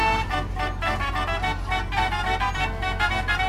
Carter's Steam Fair, Palmer Park, Reading, UK - The organ on the carousel at Carter's Steam Fair
A chance encounter with an old fashioned fair on Palmer Park. Art Deco arcade machines, a creaky old Waltzer, and an old fairground organ belting out tunes on the carousel. Stood and listened in the sunshine until Mark got bored of waiting! I love the sound, it reminds me of being very young and going to the Beamish steam fair with my parents and grandparents.
Wokingham, UK